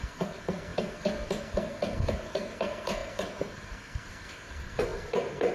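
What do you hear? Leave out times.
A hammer tapping a wall tile to bed it into the mortar.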